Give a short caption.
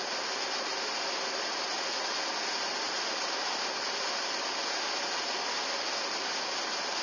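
Steady road noise of a car driving along at speed: tyres on asphalt and wind, an even hiss that hardly changes throughout.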